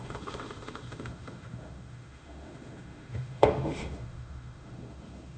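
Light crackle of carbonated orangeade fizzing in a glass while glassware is handled, with one sharp knock of a glass set down on the table a little past halfway.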